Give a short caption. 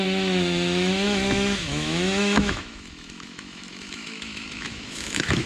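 Chainsaw running at high revs, cutting through the top of a tall pine tree.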